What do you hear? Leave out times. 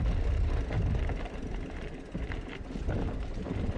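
Wind buffeting the camera microphone as a loaded mountain bike descends rough dirt singletrack, with tyre noise and many small clicks and rattles from the bike and its bags.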